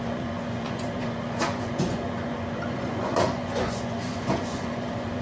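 Microwave oven running with a steady hum, with a few short knocks and clinks of kitchenware about one and a half, three and a half and four and a half seconds in.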